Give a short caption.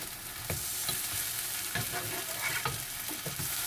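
Lotus-root pancakes frying in oil in a nonstick pan.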